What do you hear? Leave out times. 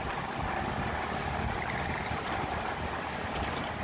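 Steady wind rushing over the microphone of a moving motorbike, with motorbike engine and road noise underneath.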